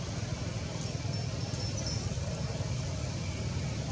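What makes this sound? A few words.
background noise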